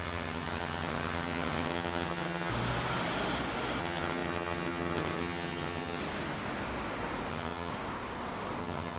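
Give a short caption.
2015 Honda CB400 Super Four's inline-four engine running at idle through a Moriwaki titanium slip-on exhaust, the sound swelling and fading in level several times. Road traffic can be heard alongside it.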